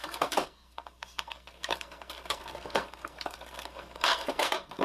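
Stiff plastic toy packaging being handled and cut: an irregular run of clicks, snaps and crinkles from the clear plastic trays as an action figure is freed, with louder clusters at the start and about four seconds in.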